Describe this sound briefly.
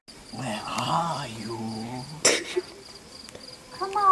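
Crickets trilling in a steady high tone, under indistinct low voices and vocal sounds.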